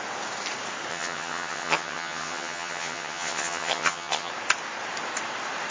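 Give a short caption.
Soccer ball being juggled.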